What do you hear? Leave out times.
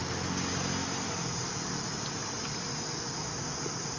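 Steady high insect drone over a constant background hiss.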